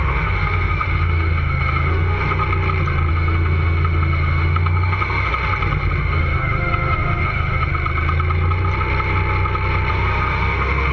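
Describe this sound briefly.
Two-seater go-kart's motor running hard under load, its pitch repeatedly rising and falling as the kart speeds up on the straights and slows for the corners, over a steady low rumble.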